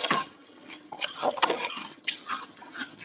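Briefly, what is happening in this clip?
Hard frozen ice being bitten and chewed close to the microphone: a dense, loud run of crunches and cracks.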